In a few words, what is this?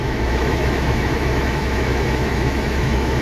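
car blower fan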